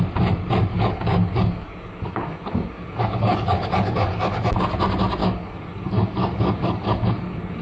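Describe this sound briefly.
Orange being rubbed up and down a small metal hand grater to take off the zest: a quick run of short rasping strokes.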